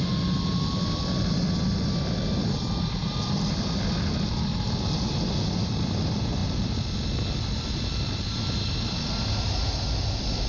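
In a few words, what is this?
zipline trolley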